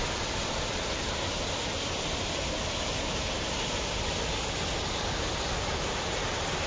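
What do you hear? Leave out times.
Steady rush of a river spilling over a small weir and running over rocks.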